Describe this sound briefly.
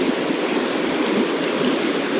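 River water rushing steadily, the even noise of a fast-flowing salmon river.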